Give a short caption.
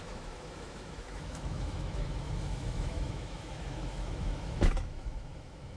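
Car on the move: a steady low rumble of engine and road noise.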